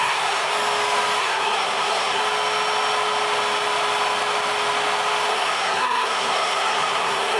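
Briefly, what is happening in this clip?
ShapeOko CNC mill's router spindle running steadily with a high whine as its bit cuts through MDF, with a vacuum drawing the sawdust off through the hose.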